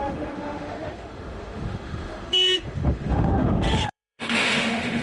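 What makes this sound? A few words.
car horn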